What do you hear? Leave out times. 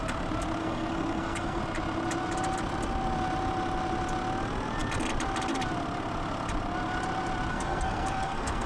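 A 4x4 engine running steadily under load as a bogged SUV is pulled forward through sand on a recovery line, its pitch climbing slowly.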